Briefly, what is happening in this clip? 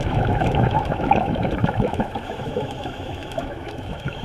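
Scuba diver breathing through a regulator, heard underwater through a GoPro's waterproof housing.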